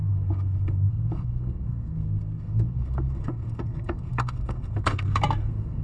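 Honda Pilot's metal coolant connecting pipe being twisted and pulled out of the engine by hand: scattered metal clicks and knocks, with a quick run of sharper clicks about four and a half seconds in as it comes free. A steady low rumble runs underneath.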